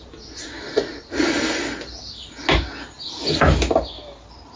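A metal pick clicks and scrapes faintly against a two-stroke piston's gudgeon-pin circlip, which is wedged fast in its groove. There is a sharp click about a second in and another a little past halfway, with two soft breathy hisses between them.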